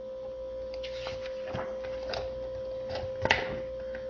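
The paper page of a picture book being turned by hand: soft rustles and crinkles, the loudest a little under three and a half seconds in. A steady humming tone runs under it throughout.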